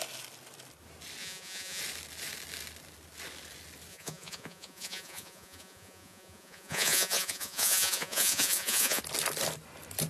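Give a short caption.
Hands pressing, poking and folding glossy slime, making sticky clicking pops and crackling.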